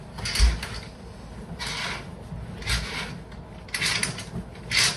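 Curtains being drawn along their ceiling rail, with several short sliding rasps of the runners.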